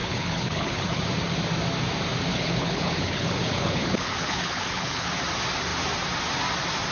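Steady rushing noise with a low hum from commercial kitchen ventilation. It drops a little in level and changes in tone about four seconds in.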